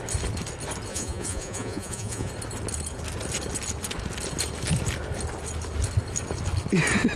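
Footsteps crunching through snow, a steady run of short crisp crunches, with a person's voice breaking in near the end.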